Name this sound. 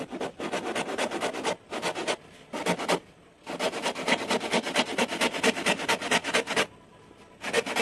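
handsaw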